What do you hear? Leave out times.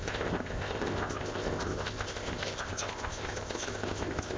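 Wind buffeting the microphone of a camera on a mountain bike riding downhill, with a steady rush and the bike clattering over rough, rocky trail.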